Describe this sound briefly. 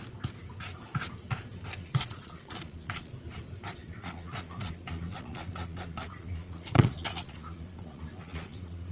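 Coloured sand being sprinkled by hand and brushed across a sand-art picture board: a run of light scratches and taps.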